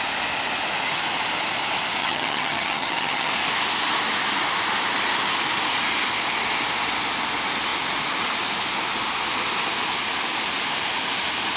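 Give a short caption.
Many fountain jets splashing into a shallow ornamental pool.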